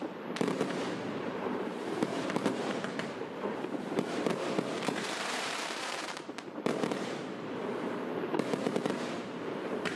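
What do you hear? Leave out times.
Evolution Fireworks Maverick 134-shot compound barrage firing continuously: shots launching and shells bursting in rapid, overlapping succession.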